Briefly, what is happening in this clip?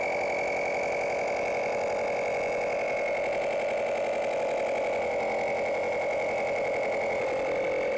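A 12 V portable mini air compressor's small piston pump runs steadily under load, inflating a motorcycle tyre.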